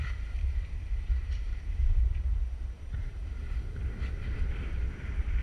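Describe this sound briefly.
Wind rumbling on the microphone of a skier descending fast.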